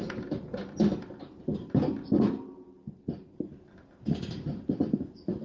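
Pet parakeet giving a series of short, harsh angry calls with pauses between them, busiest at the start and again in the last two seconds.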